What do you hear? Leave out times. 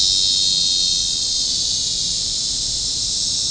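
Steady high-pitched insect chorus buzzing without a break.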